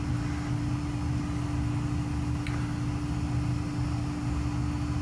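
Steady low hum of a running machine, with one constant tone over a low rumble; a faint tick about two and a half seconds in.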